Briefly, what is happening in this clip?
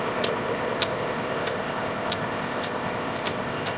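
Diesel-hauled passenger train rolling slowly past.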